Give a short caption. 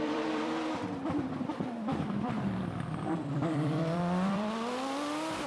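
The turbocharged engine of an Osella PA 2000 Turbo sports-prototype race car, accelerating hard uphill. Its pitch climbs through each gear and falls back on the shifts and braking for corners. It is heard in several short passes spliced one after another, so the sound jumps abruptly at each cut.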